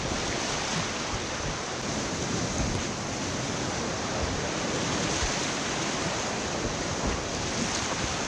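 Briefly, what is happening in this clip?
Whitewater rapids rushing in a steady, loud wash of water noise, with wind buffeting the microphone.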